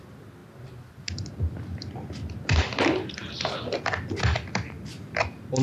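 Computer keyboard typing, irregular keystrokes starting about half a second in, heard over a video call from a remote participant whose microphone picks up his typing but not his voice, a sign of a microphone connection problem.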